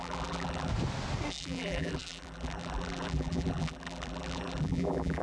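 Wind buffeting the phone's microphone in uneven gusts, with handling rustle and knocks as the phone is moved. A short call slides down in pitch about one and a half seconds in.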